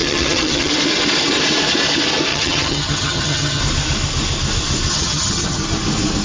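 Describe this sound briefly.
Steam road roller running close by on a tarmac road: a steady hiss.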